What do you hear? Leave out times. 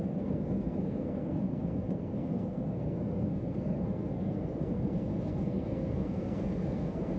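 Cabin noise of an Airbus A319 rolling out on the runway just after touchdown: a loud, steady rumble of the engines and wheels, heard from a window seat over the wing as the aircraft decelerates with its ground spoilers raised.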